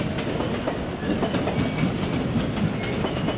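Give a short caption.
A JR Freight container train hauled by an ED76 electric locomotive rolling past at a steady pace: a continuous rumble of the wagons with repeated clacks from the wheels on the rails.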